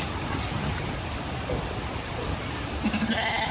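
A Zwartbles sheep bleats once, a single wavering bleat about three seconds in, lasting just under a second, over a steady low background noise.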